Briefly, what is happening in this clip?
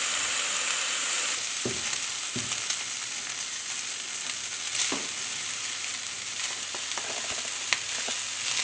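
Diced bacon sizzling in a hot non-stick frying pan, frying until crunchy, while a wooden spatula stirs it, with a few short scrapes and taps on the pan.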